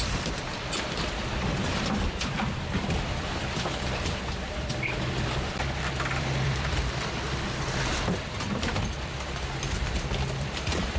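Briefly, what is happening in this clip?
Suzuki 300 outboard motor running steadily, a low hum under the wash of wind and water from the wake, with occasional short knocks.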